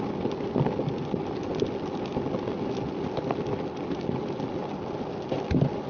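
Chunks of cut eggplant dropped into a stainless steel pot of water: a few soft knocks and splashes, the loudest near the end, over a steady hiss.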